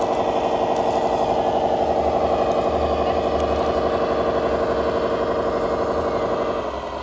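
Simulated wheel-loader diesel engine sound played through the onboard speaker of an RC model's ESP32 sound controller. It runs at high revs with a steady pulsing beat, then drops to lower revs about six and a half seconds in.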